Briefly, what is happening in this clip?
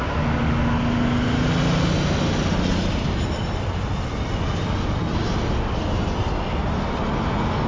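Steady traffic noise from cars and trucks passing on the highway lanes beside the path, over a heavy low rumble.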